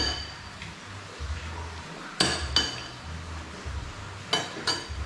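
Metal spoon clinking against ceramic dishes during a meal: five short ringing clinks, one near the start, two close together in the middle and two close together near the end.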